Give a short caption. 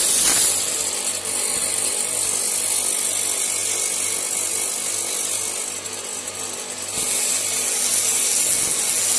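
200 mm, 350 W bench grinder running with a steady motor hum while a strip of hacksaw blade is pressed against the spinning grinding wheel, giving a harsh, high hiss of abrasive on steel.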